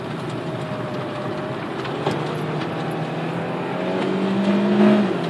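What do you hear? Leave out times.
Citroën C5 driving, heard from inside the cabin: a steady rumble of road and tyre noise.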